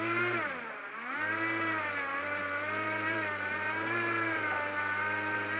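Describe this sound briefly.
Radio-controlled airboat's small electric ducted fan running, a steady whine whose pitch follows the throttle.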